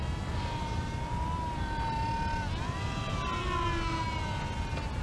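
Electric motors of a small foam RC C-17 Globemaster III model plane whining in flight: a steady high tone that dips and then rises in pitch about halfway through. Wind rumbles on the microphone underneath.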